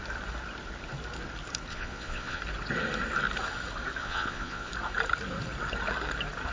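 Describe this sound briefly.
Underwater sound on a wreck dive.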